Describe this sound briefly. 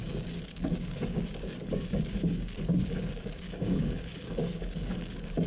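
Outrigger canoe paddles catching and pulling through the water, with water splashing and rushing along the hull; each stroke gives an irregular dull thump.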